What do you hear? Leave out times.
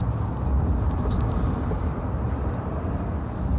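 Light, irregular taps of fingertips typing on a phone's touchscreen keyboard, over a low steady rumble.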